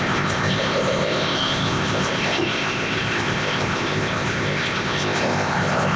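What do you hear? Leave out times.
An engine idling steadily.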